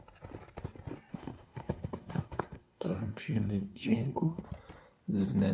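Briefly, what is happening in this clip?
Fingertips scratching, rubbing and tapping over turned wooden chess pieces and the felt lining of their box.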